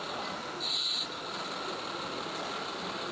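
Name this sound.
model truck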